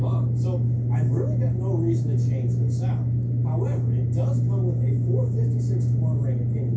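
Indistinct speech from a television show playing in the background, over a steady low hum.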